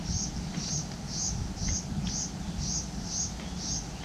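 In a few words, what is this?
water splashing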